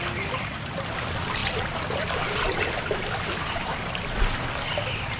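River water flowing and trickling, with small irregular splashes close to the microphone. A thin steady high whine joins about half a second in.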